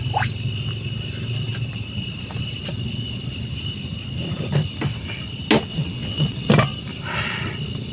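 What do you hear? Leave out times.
Insects chirring steadily in a high, continuous drone.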